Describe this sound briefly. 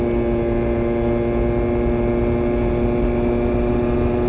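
Aprilia SR scooter's two-stroke engine with a 172 cc Malossi kit, under way.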